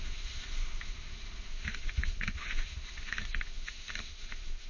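Wind buffeting the microphone of a camera riding along on an e-mountain bike on a trail, a heavy low rumble, with frequent short clicks and rattles from the bike that come thicker from about two seconds in.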